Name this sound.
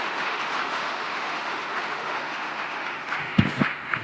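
applause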